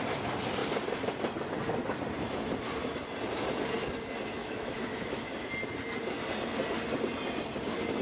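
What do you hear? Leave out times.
Long intermodal freight train's double-stack and trailer cars rolling past close by: a steady rumble of steel wheels on rail, with repeated clicks as the wheels cross rail joints.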